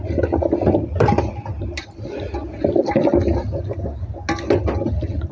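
Diced sweet potato cubes tipped from a plastic tub into an aluminium pot, then a wooden spoon stirring the chopped vegetables, with irregular knocks and scrapes against the pot.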